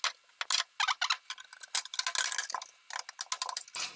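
A scatter of light, irregular plastic clicks and taps as a PC case's metal front mesh is pressed and fitted back into its plastic front-panel frame.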